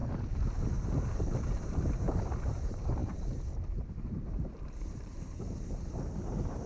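Mountain bike descending a dry dirt trail: wind buffeting the microphone over a steady rumble of tyres on the ground, with frequent knocks and rattles from the bike over bumps. It eases briefly about two-thirds of the way through.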